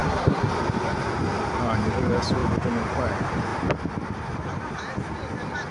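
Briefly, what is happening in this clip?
Steady outdoor noise at a lakeshore, mostly wind on the microphone with traffic behind it and faint voices of people nearby.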